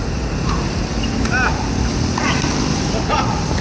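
Steady low wind rumble on the microphone, with a few faint knocks of a tennis ball on racket and court, about two and a half and three and a half seconds in.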